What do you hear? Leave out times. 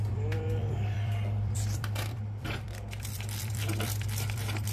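Trigger spray bottle misting a plant's bare roots in a plastic tray.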